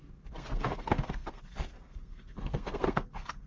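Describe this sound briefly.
Food cans and packages being handled while a pantry is emptied: repeated knocks and clinks of cans set down on a granite countertop and lifted off wire shelves, with a few longer stretches of packaging rustling.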